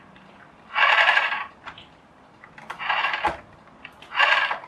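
Plastic gear train and small electric motor inside an HL Toys RC scraper's gearbox whirring as a 3D-printed replacement gear on the axle is turned by hand. It comes in four short bursts about a second apart, showing that the printed gear meshes with the gearbox gear.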